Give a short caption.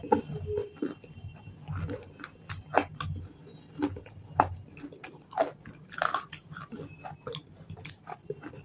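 Close-up chewing and biting of half-roasted edible clay chunks dipped in wet clay paste: irregular crisp crunches mixed with wet, sticky mouth sounds.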